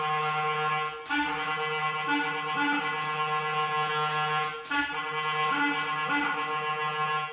Centralna Postaja, Koroška cesta, Maribor - sonic fragment from performance Bič božji
Maribor, Slovenia